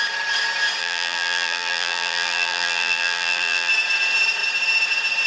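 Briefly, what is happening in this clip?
Makita cordless portable bandsaw with a standard 18-teeth-per-inch blade cutting through 40 x 40 mm box section with a 2.5 mm wall, running with a steady whine.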